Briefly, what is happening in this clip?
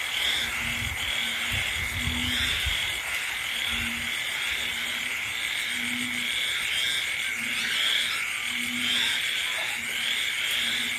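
A night chorus of frogs and insects in the rain.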